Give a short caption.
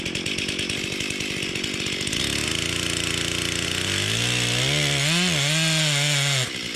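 Chainsaw with a 20-inch Stihl light bar and full-skip chisel chain, running on a large dead log.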